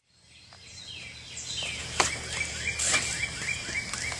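After a moment of silence, outdoor background fades in: a songbird sings a run of quick down-slurred chirps, about three a second, over a steady low hum, with a few sharp clicks.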